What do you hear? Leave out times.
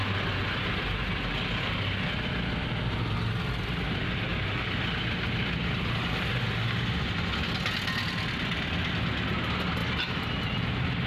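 Steady engine and road noise inside a vehicle's cab as it rolls slowly, with a constant low engine hum.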